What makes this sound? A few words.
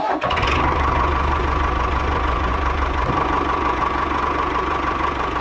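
diesel engine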